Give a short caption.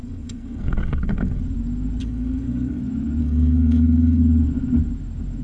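Car driving along a road, heard from inside the cabin: steady low engine and tyre rumble.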